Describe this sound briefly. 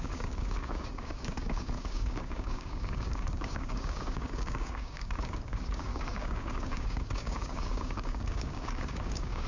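Mountain bike riding fast down a dirt forest trail, heard from a bike-mounted camera: tyres running over dirt and leaves with constant rattling and knocking of the bike over bumps, under a steady rumble of wind noise.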